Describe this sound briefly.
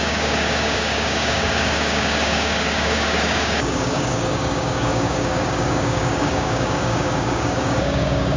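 Hammelmann DockBoy hull-blasting carrier's machinery running steadily, a loud hum and drone with a few steady tones, shifting abruptly in character several times.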